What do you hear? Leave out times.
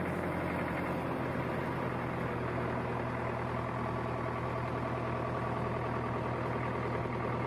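Old tractor engine running steadily.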